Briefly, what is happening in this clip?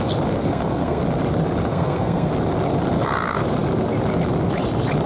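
Steady outdoor hiss with a continuous high-pitched insect buzz and scattered short chirps from small animals, insects or frogs.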